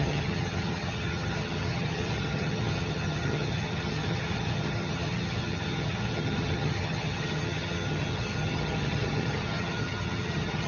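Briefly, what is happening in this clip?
Rice combine harvester running steadily while it cuts a field of rice: a loud, steady low engine hum under the even noise of the reel and threshing machinery, heard from the operator's seat.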